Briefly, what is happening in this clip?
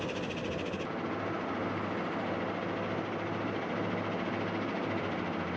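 Steady din of heavy quarry machinery: the diesel engines of a Komatsu PC 350 excavator and a CAT wheel loader over the rattle of a mobile crushing and screening plant.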